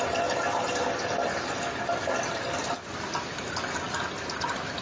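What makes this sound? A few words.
pouring water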